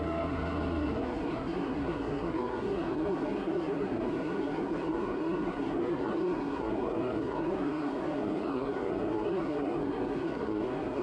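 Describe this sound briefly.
2017 Jeep Renegade Trailhawk driving on a dirt road: steady running and road noise with a constant hum.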